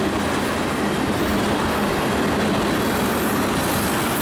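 Freight train tank cars rolling past, their steel wheels running on the rails with a steady, loud noise.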